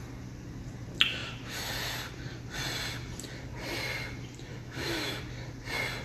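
A single sharp click about a second in, a fork against the glass bowl, then short breathy puffs roughly once a second: blowing on a forkful of hot noodle soup to cool it.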